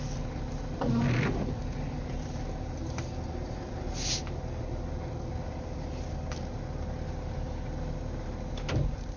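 Steady low engine and road rumble heard from inside a car, with a few faint clicks and a brief voice-like sound about a second in.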